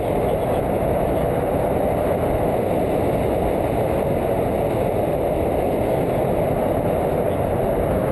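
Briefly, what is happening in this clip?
Wind rushing over the microphone of a pole-held camera in flight under a tandem paraglider.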